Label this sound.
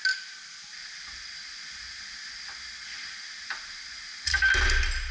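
piston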